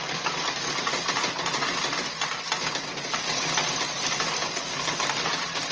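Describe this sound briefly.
Coin counting and sorting machine running, with a continuous stream of coins clinking and rattling through it.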